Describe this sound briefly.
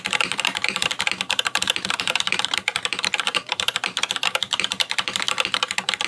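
Typing on a Matrix Falcon mechanical keyboard with stock Cherry MX2A Brown tactile switches, an aluminium case and Keykobo Miami Dawn keycaps.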